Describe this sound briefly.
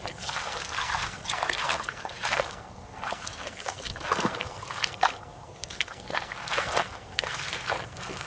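Hands sloshing and splashing through shallow muddy paddy water, an irregular run of small splashes while groping in the mud for fish.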